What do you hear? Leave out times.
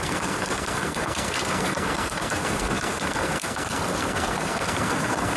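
Steady rain falling on the roof of a small wooden camper, with many scattered sharp drip taps.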